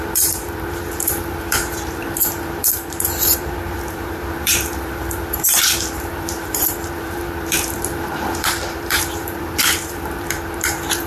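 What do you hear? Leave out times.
Metal fork and spoon clinking and scraping against a stainless steel bowl as rabokki noodles are lifted and eaten, in irregular sharp clicks, with eating sounds close to a clip-on mic. A steady low hum runs underneath.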